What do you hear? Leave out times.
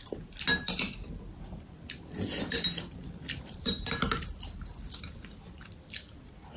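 Close-miked eating sounds: chewing a soft Maggi-noodle-and-milk dessert, with a metal spoon clicking and scraping against a glass dessert cup.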